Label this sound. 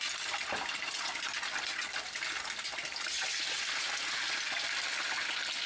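frying eggs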